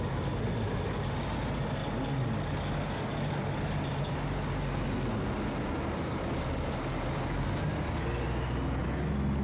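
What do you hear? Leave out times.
Heavy truck's engine running loudly under power as the truck drives along the track, its pitch rising and falling, over a constant hiss.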